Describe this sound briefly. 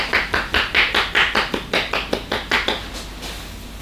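A barber's hands tapping rapidly on a head in percussive head massage.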